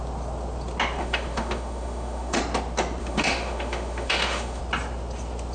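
About eight irregular sharp clicks and knocks from hands working on plastic trim and parts inside a car's open trunk, over a steady low hum.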